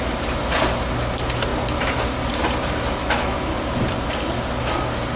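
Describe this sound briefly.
Light, scattered clicks and clinks of a socket wrench working on a diesel engine's cylinder head, with a soft steady hum underneath.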